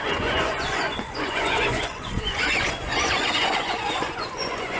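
Small electric motors and gear drives of 1/10-scale RC rock crawlers whining in short spells of wavering pitch as they crawl over rock.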